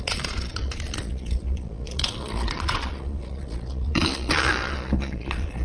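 Two cats crunching dry kibble as they eat from one bowl: irregular soft crunches and chewing, with a louder cluster of crunches about two-thirds of the way in.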